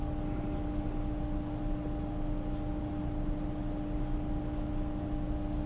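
Room tone: a steady background hiss with a faint, constant hum made of a few steady tones, and no other events.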